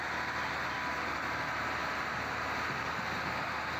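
Tractor diesel engine running steadily at a loud, even level, with no revving changes.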